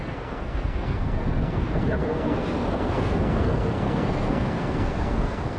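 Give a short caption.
Ocean waves breaking and washing over the boulders of a rock jetty, a steady surf that swells and eases, with wind buffeting the microphone.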